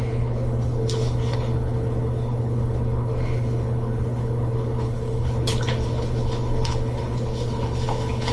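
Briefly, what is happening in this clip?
A steady low hum.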